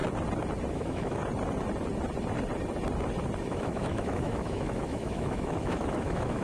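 Steady rushing wind on the microphone over the low rumble of a passenger train's wheels running on the rails at speed, heard from outside the side of a moving coach.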